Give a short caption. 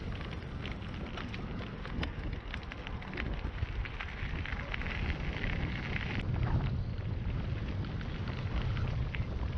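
Wind buffeting the microphone of a camera riding on a moving bicycle, with a steady fine crackle of the tyres rolling over the rough path surface.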